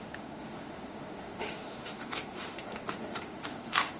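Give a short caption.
Close-miked biting and chewing of crispy fried chicken: the coating cracks in loud, sharp crunches that come in irregular clusters, with quieter chewing in between.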